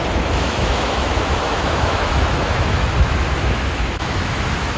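Heavy surf breaking on a sandy beach in a storm, a steady wash of noise, with strong wind buffeting the microphone as a fluttering low rumble.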